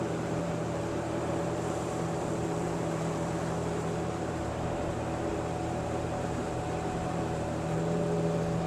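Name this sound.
outboard motor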